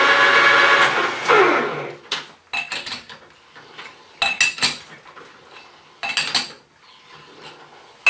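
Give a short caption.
Lathe motor briefly switched on.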